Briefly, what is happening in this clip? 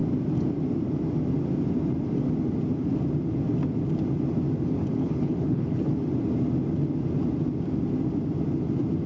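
Steady cabin noise inside a Boeing 737-800 in flight, heard from a window seat over the wing: an even, low rush of airflow and CFM56 turbofan drone that holds at one level throughout.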